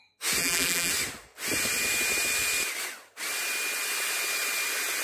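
A hair dryer's small DC motor and turbine fan, run in three short bursts as its leads are touched to the supply: each burst is a rushing of air with a steady high whine. The last and longest burst winds down with a falling whine near the end.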